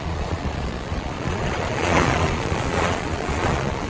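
Tent fabric rustling as it is lifted off the ground and shaken out, with two louder swishes about two and three seconds in.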